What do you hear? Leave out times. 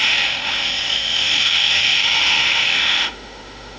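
Spindle gouge cutting a spinning wooden spindle on a wood lathe.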